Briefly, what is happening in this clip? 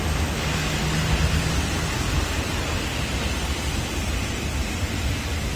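Rainy city street traffic: cars driving past on wet pavement with a steady hiss of tyres and spray and a low engine rumble.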